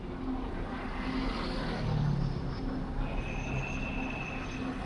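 Street traffic noise with a low vehicle engine hum that swells about two seconds in, and a thin, steady high-pitched tone from about three to five seconds in.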